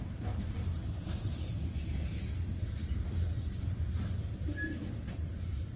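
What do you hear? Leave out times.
Freight cars (covered hoppers and boxcars) rolling past on steel wheels: a steady low rumble on the rails, broken by scattered clicks and clanks as the wheels cross rail joints.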